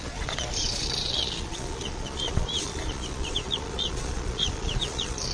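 Baby chicks peeping: many short, high chirps in quick succession, over low background noise.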